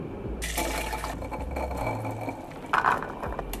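Water sounds from a pot of azuki beans cooking in water, louder for about a second near the start and again briefly near the end.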